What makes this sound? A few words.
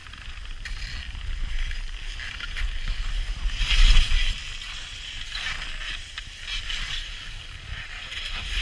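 skis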